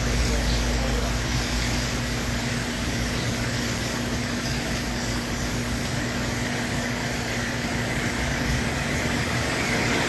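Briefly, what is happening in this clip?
Rain and traffic on a wet street: a steady hiss of tyres on wet pavement.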